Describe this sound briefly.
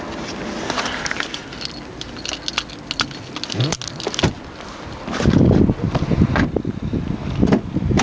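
Handling noise from someone moving about a car's cabin with a handheld camera: rustling, scattered clicks and knocks on the interior trim and door.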